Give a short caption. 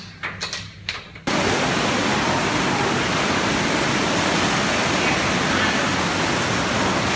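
Steady rushing noise of a whirlpool hot tub's jets churning the water.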